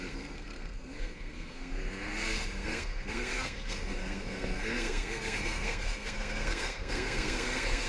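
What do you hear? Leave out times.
Dirt bike engine on a helmet-mounted camera, revving up and down constantly as the rider works the throttle over a rough trail, with rattling from the bike.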